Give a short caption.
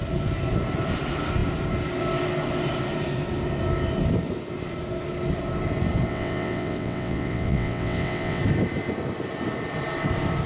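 Airbus A320 jet airliner taxiing past, its twin jet engines at low taxi thrust making a steady rush with a whine.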